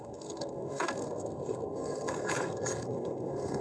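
A plastic zip bag crinkling as small metal sockets and tool pieces are rummaged inside it, with a sharp metal clink about a second in and a few lighter clicks in the middle.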